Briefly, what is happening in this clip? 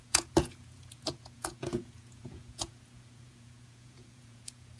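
Slime being squished and stretched by hand, making irregular sticky clicks and pops.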